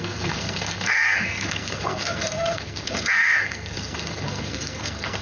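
House crows cawing: two loud, harsh single caws, one about a second in and one about three seconds in.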